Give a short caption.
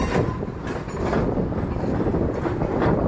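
Mumbai suburban electric local train running on the track, heard from its open doorway: a steady, loud rumble of wheels on rails with a clickety-clack over the joints.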